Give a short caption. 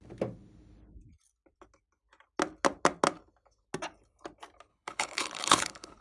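Crinkling and crackling of plastic piping bags filled with soft clay, handled, cut with scissors and squeezed by hand, with the clay squishing and tearing as it is pulled. The sounds come in irregular bursts.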